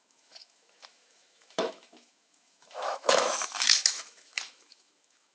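Handling noise on a table: a few small clicks, a sharp knock like a can being set down about one and a half seconds in, then loud crinkling and crackling of a stiff plastic blister pack being handled for about two seconds.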